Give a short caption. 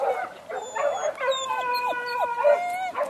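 A pack of hunting hounds baying on a track, several voices overlapping: short falling barks over long, drawn-out howls.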